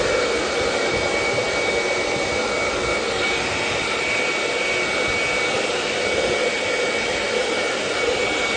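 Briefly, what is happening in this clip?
Handheld electric hair dryer running steadily: a rushing blow of air with a thin, high whine.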